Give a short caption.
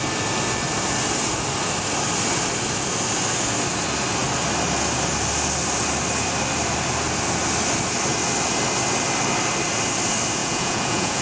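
McDonnell Douglas MD-83 airliner's twin rear-mounted Pratt & Whitney JT8D turbofans running steadily at constant power. A loud, even rushing hiss with a thin high whine, holding the same level throughout with no spool-up.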